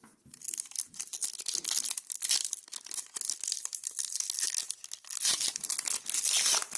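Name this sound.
card pack wrapper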